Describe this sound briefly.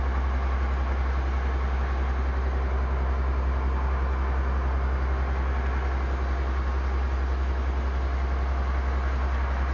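Fishing boat's engine running steadily: a constant low drone that does not change in pitch or level.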